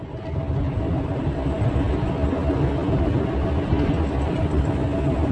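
Engine and road noise heard inside a moving car's cabin, a steady low rumble with a faint hum in it, fading up over the first second.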